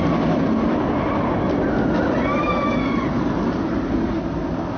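B&M inverted steel roller coaster train running along the track with a loud, steady rumble. A high held scream rises over it about two seconds in, and the rumble eases slightly toward the end.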